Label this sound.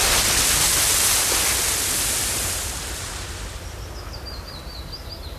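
water splash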